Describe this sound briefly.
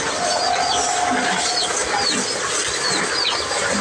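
Small birds chirping over and over with quick, high, falling notes, over soft rustling and crunching from cattle pulling and chewing cut grass at a trough.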